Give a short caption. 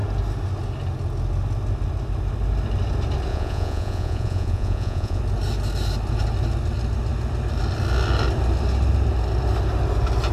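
Solid-axle-swapped Toyota 4Runner's engine rumbling low and steady as the truck crawls over granite boulders.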